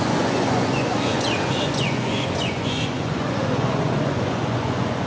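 Steady outdoor background noise, with a quick run of about five short, high, falling chirps about a second in that last under two seconds.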